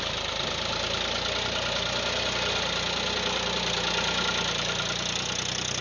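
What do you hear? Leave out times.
Mahindra 265 DI tractor's three-cylinder diesel engine running.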